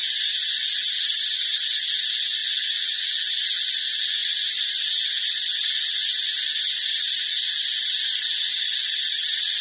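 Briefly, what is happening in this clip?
A steady, high-pitched buzzing hiss that does not change, with no low tones underneath.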